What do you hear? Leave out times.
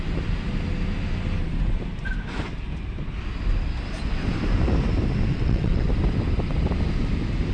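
A truck engine runs with road noise as the vehicle drives slowly on a rough road.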